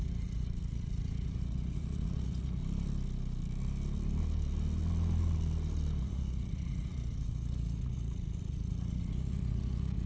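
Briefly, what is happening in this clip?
All-wheel-drive motorcycle's engine running steadily under load while the bike rides through deep snow.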